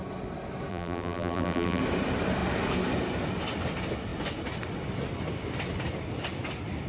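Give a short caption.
Electric-locomotive-hauled passenger train approaching over a steel truss bridge.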